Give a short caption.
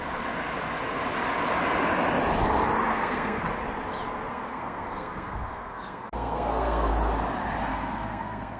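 Road traffic: a car passes.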